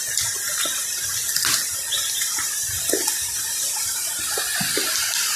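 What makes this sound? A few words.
waterfall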